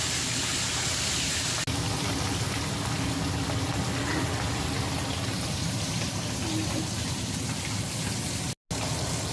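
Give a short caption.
A whole flour-dusted fish frying in hot oil in a stainless-steel wok.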